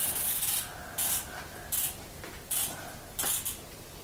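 The rotary closure dial on an orthosis shoe is being twisted tight. It makes five short bursts about three-quarters of a second apart, one turn of the dial each.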